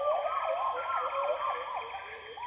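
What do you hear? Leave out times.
A wild animal's call in rainforest.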